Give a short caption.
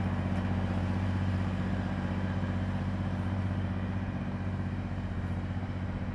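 Farm tractor's diesel engine running steadily under load while pulling a disc harrow.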